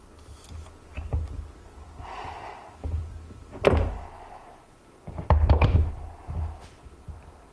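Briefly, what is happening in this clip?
Plastisol hand injector knocking against an aluminum soft-plastic lure mold as hot plastic is pushed in: scattered dull thunks.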